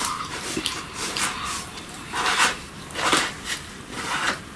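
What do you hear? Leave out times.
Plastic construction-kit parts being handled and turned in the hands: scattered light clicks and short rustling scrapes.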